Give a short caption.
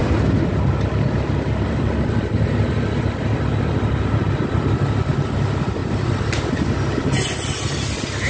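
Motorcycle engine running steadily while riding along a street, mixed with wind and road noise.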